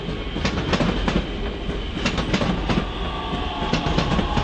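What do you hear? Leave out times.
Bombardier Talent 2 (class 442) electric multiple units passing, wheels clicking rhythmically over rail joints and points.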